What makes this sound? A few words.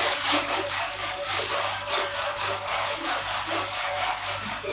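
scrubbing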